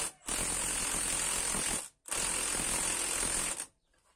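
Cordless impact wrench hammering as it drives a spring compressor's threaded rod, compressing a MacPherson strut coil spring to take its tension off the strut top. It runs in long bursts with short pauses, stops about four seconds in, then gives one brief last burst.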